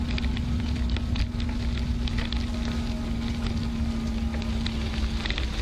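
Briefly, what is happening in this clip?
Bicycle tyres rolling over a gravel road, with the crackle and ticking of loose stones under the wheels and a heavy wind rumble on the microphone.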